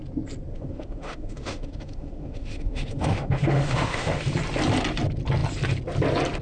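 Cashew pieces dropped into hot ghee in a small pan start sizzling and crackling about three seconds in, with a few faint clicks from handling the pan and plate before that.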